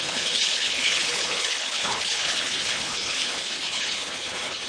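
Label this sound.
hiss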